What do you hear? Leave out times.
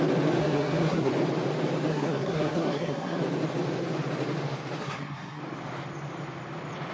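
Electric passenger train passing at a level crossing on a curve.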